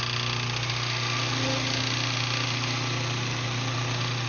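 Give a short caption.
Delta lathe running with a steady motor hum while a hand-held tool scrapes the spinning wooden file-handle blank.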